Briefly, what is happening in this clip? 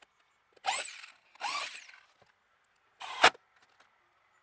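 Cordless drill/driver running in a series of short bursts, driving stainless sheet-metal screws through a plastic hinge strip into wood. The motor's pitch rises and falls during the longer runs, and there are a few brief sharp bursts in between.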